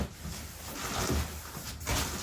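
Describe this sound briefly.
Handling noises.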